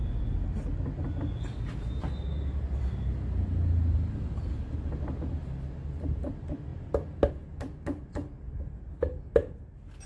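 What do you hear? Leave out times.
Steel parts of a home-made eccentric clamp clinking and knocking against a steel machine table and its studs as the clamp is fitted and tested.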